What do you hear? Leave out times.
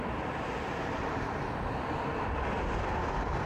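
Diesel railcar running.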